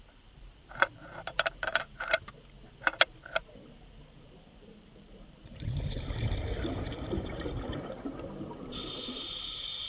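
Scuba diver breathing on a regulator underwater: a low rush of exhaled bubbles for about three seconds, then the high hiss of an inhalation, cut off sharply near the end. Earlier, about one and a half seconds in, a quick run of short clicks and squeaks.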